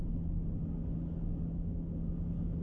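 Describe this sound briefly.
Car cabin noise while driving steadily on an asphalt road: low tyre and road rumble with a steady engine hum that holds for long stretches.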